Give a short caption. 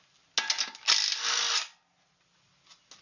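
A ratchet tool spinning a nut off a windage-tray stud on an LS engine block.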